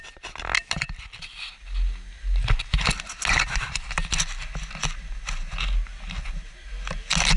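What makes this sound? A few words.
knocks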